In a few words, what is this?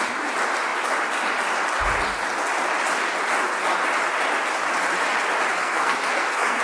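audience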